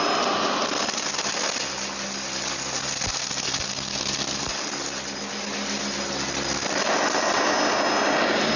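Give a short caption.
Sanitaire commercial upright vacuum running on carpet with a steady motor drone.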